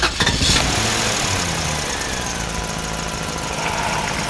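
A steady low engine-like hum, like an engine idling, with a few light clicks in the first second.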